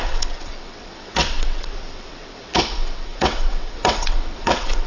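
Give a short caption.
Axe blows chopping into an upright wooden log post, about eleven sharp strikes.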